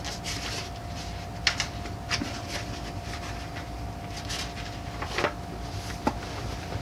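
Pages of a hardback book being handled and turned: a series of soft paper rustles and flicks, the sharpest about one and a half seconds in, over a faint steady hum.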